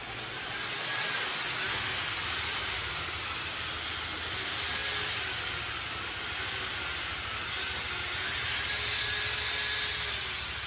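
Drain-cleaning machine running while clearing a grease-clogged kitchen drain: a steady motor hum under a loud hiss, with a faint whine wavering up and down in pitch. It swells about half a second in and eases off near the end.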